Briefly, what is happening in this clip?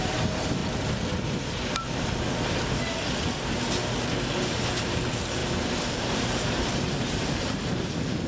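Loaded freight gondola wagons rolling past at low speed, their wheels clattering steadily over the rails.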